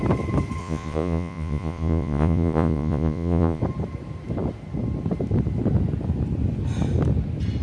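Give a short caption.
Kobe City Subway 6000-series train running into the station, its wheels clicking and knocking over the rail joints.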